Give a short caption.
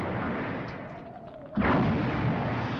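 Movie pyrotechnic explosions.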